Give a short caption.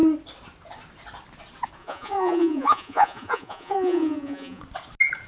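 A 20-day-old golden retriever puppy howling. It gives three drawn-out calls that slide down in pitch.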